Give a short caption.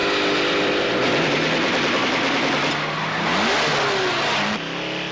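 Large motorcycle engines revving hard, their pitch sweeping up and down again and again as they speed past, mixed with car engines.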